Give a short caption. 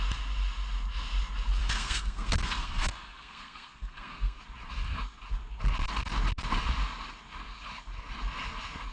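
Wind buffeting the action camera's microphone as it moves fast through deep powder snow, over the rushing hiss and scrape of snow spraying against it.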